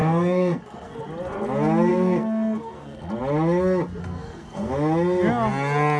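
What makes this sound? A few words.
calf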